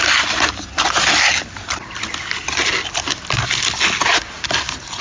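A hand rubbing salt into whole raw fish in a plastic container: irregular rubbing and scraping strokes of skin and scales against the hand and the plastic.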